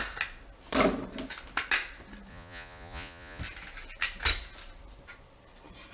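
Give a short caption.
Irregular clicks, taps and scrapes of a Kodak FunSaver disposable camera's plastic body being taken apart by hand: the battery pulled, screws turned out with a precision screwdriver and the shell pried open.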